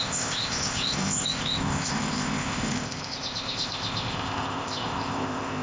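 Outdoor ambience of small birds chirping in short repeated calls over a steady low hum. About halfway through the background changes abruptly to a different hum, with a quick rattling trill.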